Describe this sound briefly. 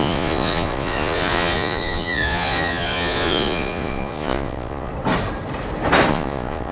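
Freight cars rolling slowly.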